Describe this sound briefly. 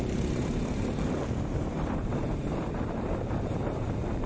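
Wind buffeting the microphone over a running motorcycle engine while riding, a steady, loud rumble with a faint engine hum underneath.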